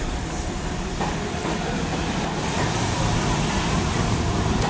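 R68 subway train pulling out of an underground station and speeding up past the platform, its running noise growing steadily louder, with a couple of sharp clicks from the wheels over the rails.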